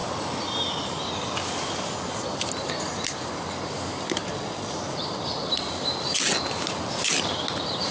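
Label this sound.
fire steel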